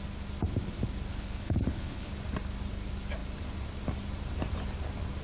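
A low steady hum with a few scattered soft knocks and clicks.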